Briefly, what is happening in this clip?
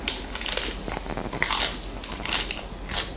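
Close-miked ASMR eating and food-prep sounds.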